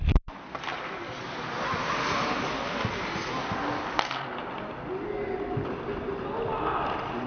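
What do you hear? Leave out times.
Ice hockey game heard from rinkside: sharp clacks of sticks and puck, and knocks on the boards, over a low rumble.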